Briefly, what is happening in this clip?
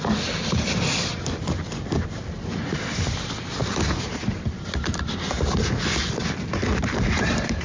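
Paper tissue rubbing and rustling against a plastic seat-belt buckle as old lithium grease is wiped off, with a few sharp clicks from the buckle being handled.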